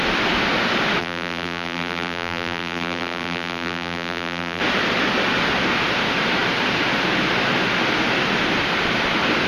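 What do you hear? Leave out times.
Steady rushing and splashing of aquarium water, the flow from the tanks' filtration running without a break.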